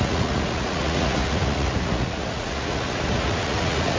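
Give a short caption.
Waterfall of the Reuss river pouring down through the gorge: a loud, steady rush of falling water.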